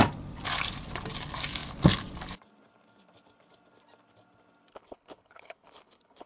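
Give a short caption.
Food being tipped into a glass mixing bowl and tossed with wooden chopsticks and a gloved hand: sharp clicks and knocks of chopsticks against the glass among the rustle of lettuce leaves and noodles.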